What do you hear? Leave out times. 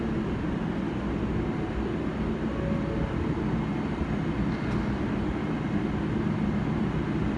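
Steady low rumble of New York City Subway 7-line cars as a train pulls out of the station.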